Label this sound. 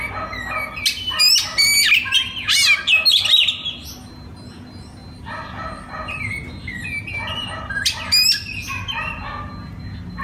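magpie-robin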